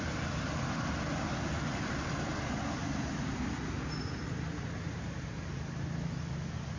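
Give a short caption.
Steady outdoor background rumble and hiss, like distant traffic.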